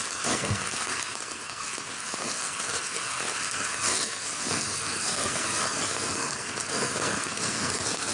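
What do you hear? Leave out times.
Chopped onions sizzling steadily in a pot on the stove, with a few brief knocks as chillies and ginger-garlic paste go in and a steel spoon stirs.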